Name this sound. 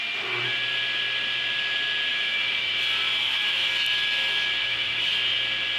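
table saw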